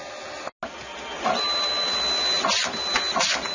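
Mitsubishi CP-K60DW dye-sublimation photo printer running. A steady whir gives way, after a brief gap about half a second in, to its print mechanism working: a high whine that starts and stops three times, with several clicks.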